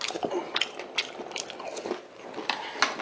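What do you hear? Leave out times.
Person chewing mouthfuls of spicy rice cakes (tteokbokki): wet mouth sounds with many short smacks and clicks.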